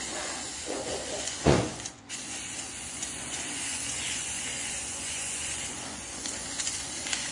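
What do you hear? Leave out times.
Aerosol spray-paint can hissing as paint is sprayed onto a tubular iron chair frame, with a few very short breaks.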